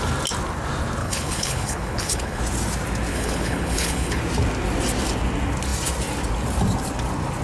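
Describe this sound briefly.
Gloved hands working a new rubber CV boot onto the outer joint of a driveshaft: faint rubbing and handling noise with a few sharp clicks.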